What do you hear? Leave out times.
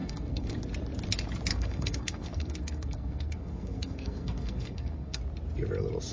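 A pickup truck driving on a snowy road, heard from inside the cab: steady low engine and road rumble with frequent small clicks and rattles.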